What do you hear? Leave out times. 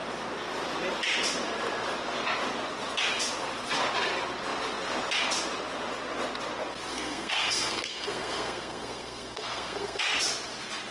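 A metal coconut scraper scraping soft flesh from inside a young coconut shell.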